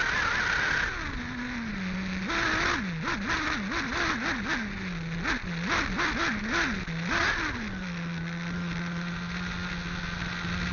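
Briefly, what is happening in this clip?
Nitro engine of an RC8B 1/8-scale buggy, heard from a camera mounted right beside it, running and revving up and down with short steady stretches between, over a hiss of dirt and tyres.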